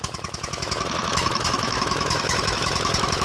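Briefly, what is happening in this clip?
Petter M 4 hp single-cylinder stationary engine running steadily, a rapid even beat of exhaust firing, with a few sharper knocks standing out now and then.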